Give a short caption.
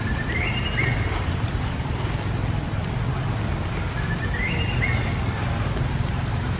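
Outdoor forest ambience: a steady high whine over a low rumble.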